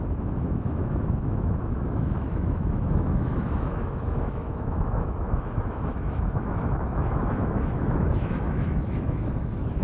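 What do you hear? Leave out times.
Home-built 220 cc V4 four-stroke engine of a large radio-controlled model plane running in flight overhead, turning a three-blade propeller.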